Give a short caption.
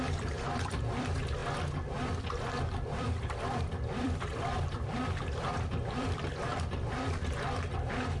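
Brastemp Ative BWL11 top-loading washing machine in its wash cycle: the agitator churns the clothes back and forth in soapy water, a steady sloshing with an even, repeating rhythm.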